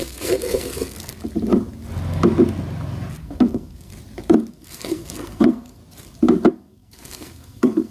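Thin plastic bag crinkling as eggs are unwrapped, then a series of light knocks about a second apart as hen's eggs are set one by one into the holes of a plastic egg storage tray.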